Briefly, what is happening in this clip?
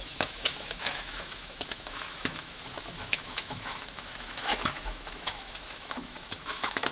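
Skewers of heart and chicken grilling over hot charcoal: juices and fat sizzling with a steady hiss and frequent sharp crackles and pops.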